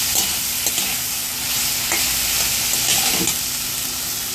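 Diced vegetables frying in oil in a kadai with a faint sizzle, stirred with a metal spatula that clicks and scrapes against the pan a few times.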